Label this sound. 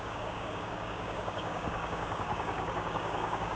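background noise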